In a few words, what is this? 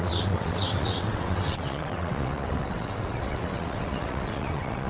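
birds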